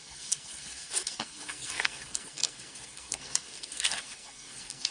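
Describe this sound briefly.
Plastic LEGO bricks clicking and scraping as hands press them together, a scattered run of short sharp clicks sped up by the time-lapse.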